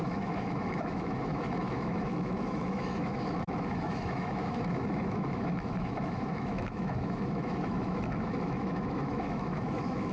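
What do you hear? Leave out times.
Wind rushing over the microphone of a handlebar-mounted camera on a road bike racing at about 20 to 28 mph.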